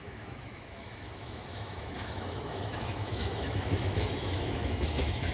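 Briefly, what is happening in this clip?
Low-floor city tram passing close by on street rails.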